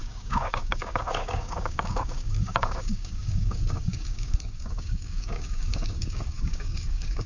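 Underwater sound picked up through a camera's housing: a steady low rumble of moving water with scattered clicks and knocks, and a sharp knock about four and a half seconds in.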